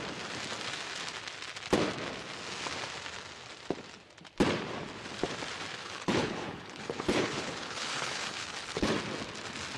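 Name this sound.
fireworks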